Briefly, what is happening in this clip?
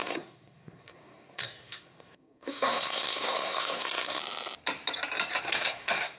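Metalworking power tool noise in separate runs.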